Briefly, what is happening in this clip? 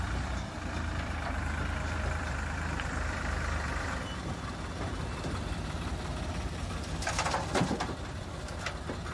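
Diesel engines of a JCB backhoe loader and a tractor running steadily while the backhoe digs and loads soil, with a few sharp metal clanks spread through.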